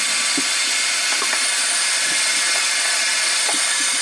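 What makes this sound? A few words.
heat gun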